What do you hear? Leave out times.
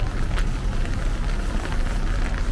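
Steady rain falling, with many small drops ticking close by, over a steady low rumble.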